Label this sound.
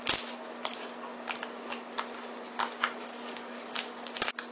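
slime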